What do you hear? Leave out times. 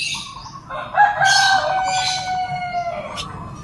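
Zebra doves (perkutut), local and crossbred birds, cooing in answer to one another.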